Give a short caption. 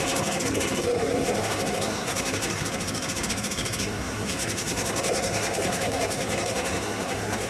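Superfine steel wool scrubbing back and forth over a painted rifle stock, scratching off loose paint, with a few brief pauses between strokes.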